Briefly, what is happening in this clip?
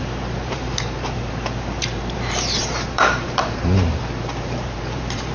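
Eating sounds.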